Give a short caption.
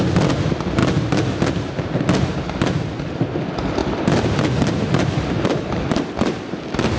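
Multibreak aerial firework shells bursting in rapid succession.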